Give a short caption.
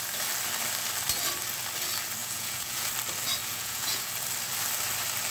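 Chopped okra frying in mustard oil in a pan with a steady sizzle, while it is stirred and scraped against the pan, giving frequent short clicks.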